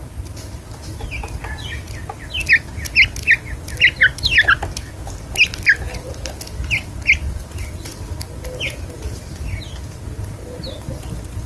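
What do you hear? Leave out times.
Natal spurfowls giving short, sharp falling call notes in scattered clusters.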